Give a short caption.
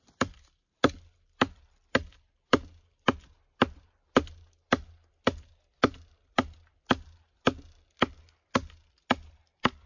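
Worktuff / Aurora Borealis Wolverine knife chopping into dead wood.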